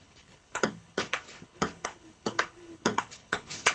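Table tennis rally: a ping-pong ball clicking off the paddles and the table, a faint, quick, irregular run of sharp taps starting just under a second in.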